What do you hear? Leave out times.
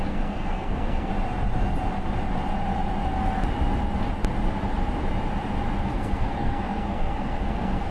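Nagoya Municipal Subway 3000 series electric train running, heard from on board: a steady rumble of wheels on rail.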